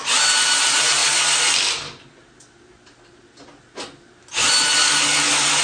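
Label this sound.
power drill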